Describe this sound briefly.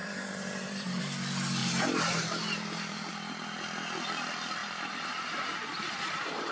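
An engine running.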